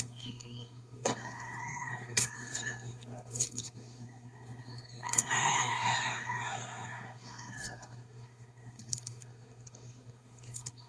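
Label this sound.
rooster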